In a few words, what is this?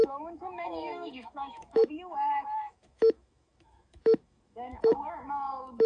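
radio button beep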